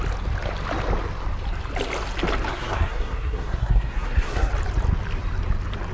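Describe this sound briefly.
Seawater washing and lapping against the rocks in irregular surges, over a steady low rumble of wind on the microphone.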